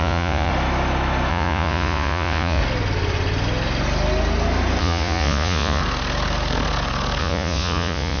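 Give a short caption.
Toro tracked stump grinder running hard, its toothed cutting wheel grinding into a large conifer stump and chewing it into chips.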